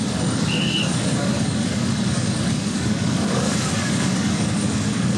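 Ferrari 250 GTO's three-litre V12 idling steadily, with no revving.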